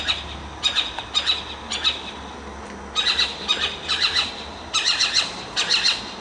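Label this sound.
owl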